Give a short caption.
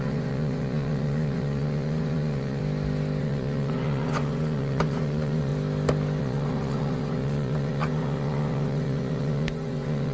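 Steady machine hum, even and unchanging.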